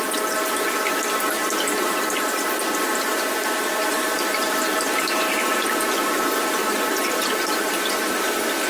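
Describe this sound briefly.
Water trickling and pouring, with scattered sharp drips.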